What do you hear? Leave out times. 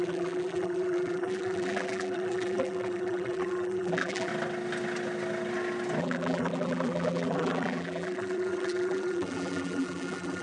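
Wire chopping line running loud and steady, its granulator, blower and shaker table giving a constant hum.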